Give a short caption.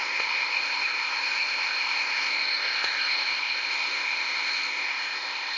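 Radio static hissing from a communications service monitor's receiver speaker.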